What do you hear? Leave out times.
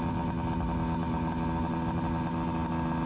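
FM-80 two-stroke race engine with a small expansion-chamber exhaust on a motorized bicycle, running steadily.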